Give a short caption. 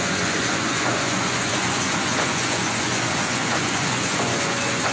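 Groundnut shelling machine running with a steady, dense rattling noise.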